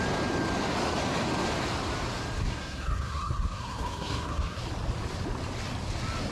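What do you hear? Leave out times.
Small waves washing up a sandy beach, with wind buffeting the microphone.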